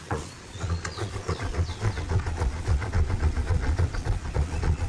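Cured cheese grated on a metal box grater standing on a wooden cutting board: rapid, rhythmic scraping strokes, each with a low knock of the grater on the board, starting about a second in.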